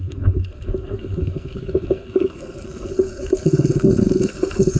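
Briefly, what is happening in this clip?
Muffled underwater rumble and churning water picked up by a camera below the surface, with many short clicks scattered through it and a few louder surges.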